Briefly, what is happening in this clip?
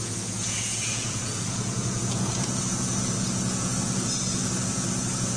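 CNC machining centres running in a machine shop: a steady low hum.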